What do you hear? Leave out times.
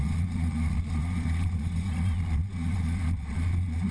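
Personal watercraft (jet ski) engine running steadily at speed.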